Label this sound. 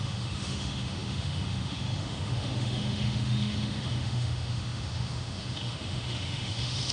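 water spray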